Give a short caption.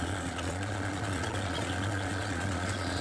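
A steady low mechanical hum.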